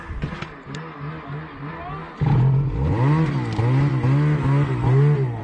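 Snowmobile engine revving, its pitch rising and falling over and over, turning much louder about two and a half seconds in.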